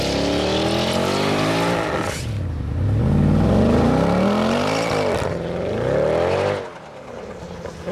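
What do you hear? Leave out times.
Mercedes-Benz C63 AMG (W204) 6.2-litre V8 revving up and down again and again during a burnout, with the spinning rear tyres squealing against the road.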